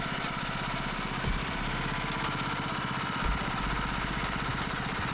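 Gasoline engine of a Woodland Mills HM130MAX portable band sawmill running steadily, with three low thumps about two seconds apart.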